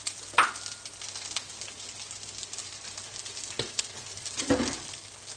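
Rice frying in an oiled pan, a steady sizzle full of small crackles, with a sharp knock of a utensil on the pan about half a second in and another about four and a half seconds in.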